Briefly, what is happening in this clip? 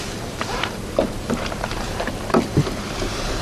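Sparse light clicks and taps of hands fitting a wire into a solar charge controller's screw terminals.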